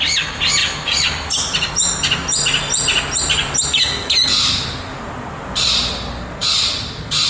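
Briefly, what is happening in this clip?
Long-tailed shrike singing hard in a fast run of sharp chirps and chattering, mimicking the calls of house sparrows fighting.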